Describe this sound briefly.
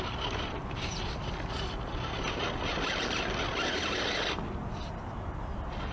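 Axial SCX10 radio-controlled rock crawler's electric motor and geared drivetrain whirring as it crawls over rough stone, with tyres scrabbling and scraping on the rock.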